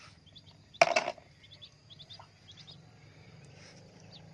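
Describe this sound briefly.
Muscovy ducklings peeping: many short, high peeps scattered throughout.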